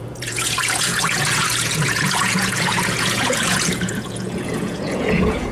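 Water poured out of a glass pitcher into a kitchen sink, splashing for about three and a half seconds and then tapering to a dribble. It is cloudy flush water from a newly installed refrigerator water filter being dumped.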